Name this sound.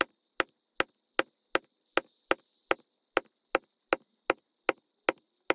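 mallet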